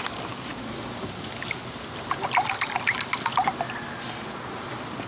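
Heavy cream poured from a pint carton into a bowl of milk, glugging in a quick run of about a dozen gurgles for a second and a half midway.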